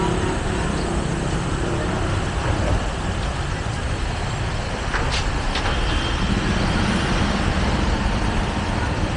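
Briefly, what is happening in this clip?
Street traffic: motor vehicles running along the road.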